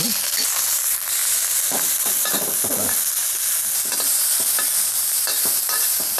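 Pieces of fatty pork sizzling and popping as they brown in a hot steel wok, stirred and scraped with a metal wok spatula that clicks against the pan.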